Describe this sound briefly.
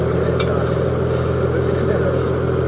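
Small dive boat's engine idling with a steady low hum, with faint talk among the divers on board.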